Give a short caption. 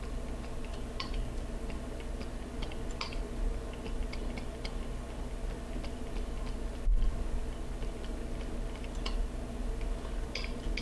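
Scattered light clicks and taps of computer input devices over a steady low hum.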